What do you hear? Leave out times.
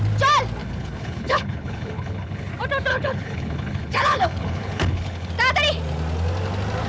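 Hindustan Ambassador car driving slowly past, its engine a steady low hum, while a person's voice calls out in several short shouts.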